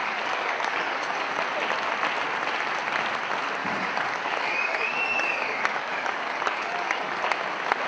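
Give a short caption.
An audience applauding in a hall, starting just after a short pause and going on at a steady level.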